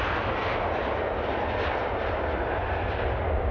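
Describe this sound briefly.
Boeing 737-800's CFM56-7B turbofan engines at take-off thrust as the jet lifts off and climbs away: a loud, steady engine noise with a strong low rumble.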